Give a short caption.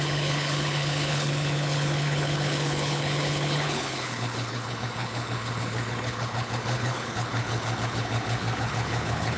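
Ford TW-25 tractor's 6.6-litre six-cylinder diesel running flat out under full load while pulling a weight-transfer sled, a high whine sitting over the steady engine note.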